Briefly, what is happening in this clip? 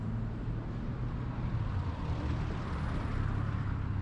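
City street traffic: a steady rumble of car engines and tyres, with several vehicles passing close by that swell and fade.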